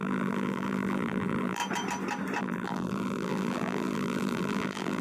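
A small motor running steadily with a constant low hum, with a few light clicks about two seconds in and again near the end.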